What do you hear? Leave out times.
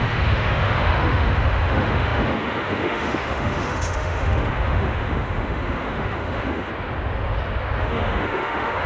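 Boeing 747 cargo jet's four engines spooling up on the runway.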